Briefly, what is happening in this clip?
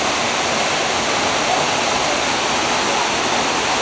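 Waterfall: a steady rush of water falling onto rock and into a pool.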